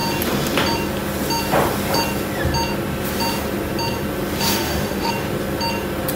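Patient monitor's pulse-oximeter tone beeping in time with the heartbeat: short, faint beeps of one steady pitch, about one and a half a second. A few soft swishes sound between them.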